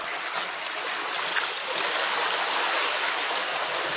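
Water lapping and trickling around a kayak on calm sea: a steady, even hiss with a few faint drips.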